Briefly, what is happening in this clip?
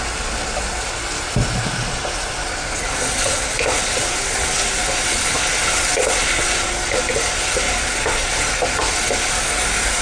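Food sizzling in a frying pan while being stirred, with scattered clicks and knocks of the utensil against the pan.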